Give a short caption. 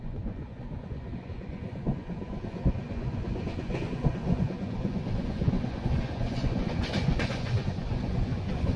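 Passenger train coaches running at speed, heard from an open doorway: the wheels clatter over the rail joints under a steady rush of wind.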